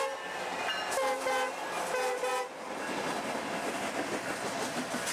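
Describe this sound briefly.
Nathan K5LLA five-chime air horn on a Norfolk Southern SD70M-2 locomotive.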